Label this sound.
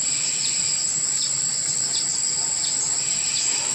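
insects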